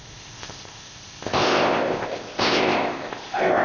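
Two sudden loud blasts about a second apart, each dying away over about a second, with a cloud of smoke bursting up around a man and a dog, on an old film soundtrack.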